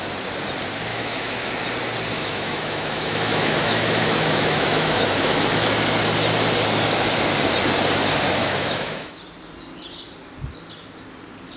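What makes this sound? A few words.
rushing water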